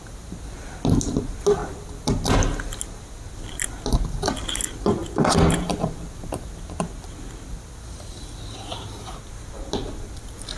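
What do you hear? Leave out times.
Marker pen and ruler knocking and scratching on a whiteboard as pattern lines are drawn: scattered sharp taps and clicks at irregular intervals.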